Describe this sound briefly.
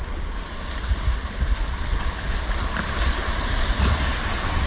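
Rushing whitewater of a creek rapid, heard as a steady hiss of water, with a heavy, fluctuating low rumble of wind and water buffeting the action camera's microphone.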